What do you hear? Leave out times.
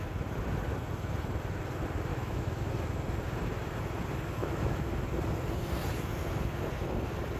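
Steady wind buffeting the microphone of a camera moving along a road, a continuous rumbling rush heaviest in the low end.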